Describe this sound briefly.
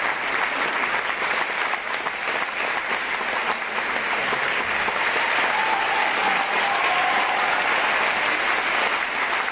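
Large audience applauding steadily, a dense, even mass of many hands clapping.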